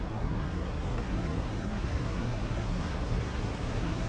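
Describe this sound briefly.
Steady rushing of a waterfall in heavy flow, mixed with wind buffeting the microphone.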